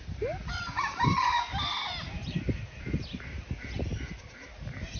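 A rooster crowing once, one call of about a second and a half starting just under a second in, over low rumbling noise.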